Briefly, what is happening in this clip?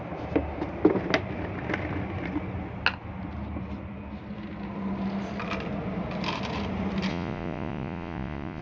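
Dry cat kibble poured from a plastic jar, clicking and rattling into a plastic bowl.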